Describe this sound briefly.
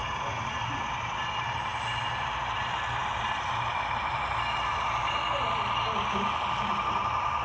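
HO-scale model diesel locomotives passing, their ESU LokSound sound decoders playing a steady diesel engine drone for a GE ET44AC and an EMD SD70MAC, growing slightly louder.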